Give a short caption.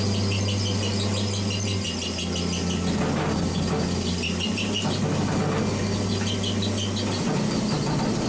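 Drill press running with its bit cutting into the fuse holder of a 20-pound Parrott artillery shell: a steady motor hum with short, repeated high squeals from the bit biting into the metal.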